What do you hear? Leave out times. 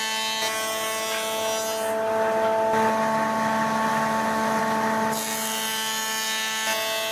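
Thickness planer running with a steady hum, cutting thin wooden strips in four separate passes.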